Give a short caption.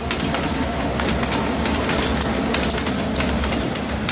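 Diesel locomotives passing close by, their engines droning low under repeated blasts of multi-note air horns, with wheel clatter on the rails. The sound changes abruptly several times as it jumps from one passing train to another.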